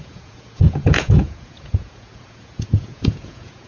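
Short, quiet taps and knocks of rubber stamps being pressed onto card stock on a tabletop: a single tap at the start, a quick cluster about a second in, then a few more near the end.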